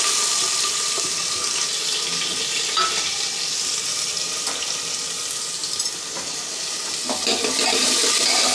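Chopped onions sizzling steadily as they fry in hot desi ghee with cumin in a pressure cooker on a gas stove, with a few clinks of a spoon stirring about two and a half seconds in and near the end.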